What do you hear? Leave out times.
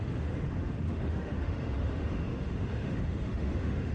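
Florida East Coast Railway freight train's container cars rolling steadily past at close range: a continuous low rumble of steel wheels on the rails.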